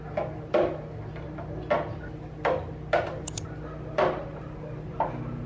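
Irregular knocks and clinks of kitchen items being handled and set down, about eight in all, one with a brief high ringing clink about halfway through, over a faint steady hum.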